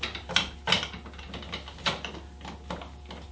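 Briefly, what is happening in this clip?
Bessey K Body bar clamps being handled and fitted onto a wooden glue-up form: jaws sliding and clacking along the steel bars and knocking against the wood, in a string of irregular knocks and rubbing sounds. A steady low hum runs underneath.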